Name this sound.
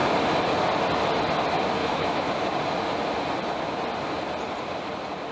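jet aircraft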